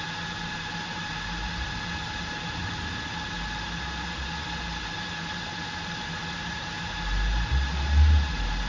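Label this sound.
server fans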